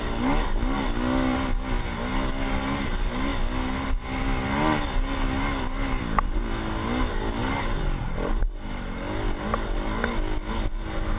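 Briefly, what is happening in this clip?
Dirt bike engine running under way, its pitch rising and falling over and over as the throttle opens and closes, with a couple of brief dips.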